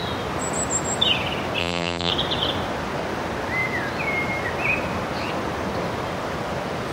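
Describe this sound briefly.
Woodland songbirds chirping and singing in short scattered phrases.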